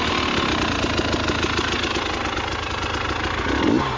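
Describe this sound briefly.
KTM 300 XC-W TPI two-stroke dirt bike engine revving up and down over and over as it is worked along a rocky trail.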